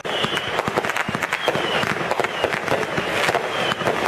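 Aerial fireworks crackling: a dense, rapid, irregular run of small sharp pops from crackling stars, with a brief dip in loudness about a third of half a second in.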